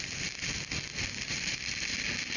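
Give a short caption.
Stick (arc) welding on angle iron: the electrode's arc crackles and sizzles steadily as a bead is run along the corner joint.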